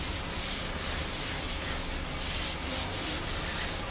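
Whiteboard eraser rubbing across a whiteboard in repeated back-and-forth strokes, about two or three a second, a faint dry scrubbing as marker writing is wiped off.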